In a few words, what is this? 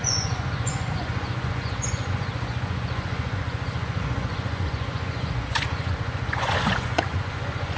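splash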